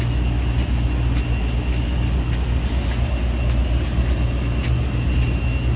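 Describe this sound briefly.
Steady low outdoor rumble with no clear single source, with faint irregular footsteps on a dirt path and a faint steady high whine.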